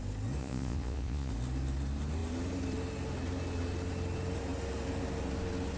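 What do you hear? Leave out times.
Sherp all-terrain vehicle's engine running steadily under way.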